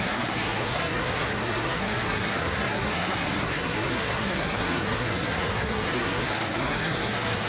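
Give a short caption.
Steady rush of wind and engine noise from a Cessna 210 Turbo Centurion in flight, a constant even roar with no distinct engine tone standing out.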